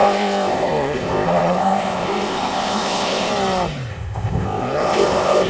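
Side-by-side UTV engine running at high revs, dipping about four seconds in and climbing again before the revs drop off near the end.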